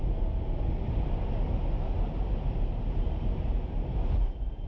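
Loud, steady rush of aircraft engine and wind noise inside a skydiving jump plane's cabin with the jump door open, with a brief swell and short dip near the end.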